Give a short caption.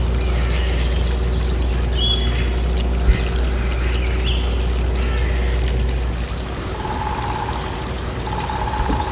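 Backyard songbirds calling over a steady rushing hiss.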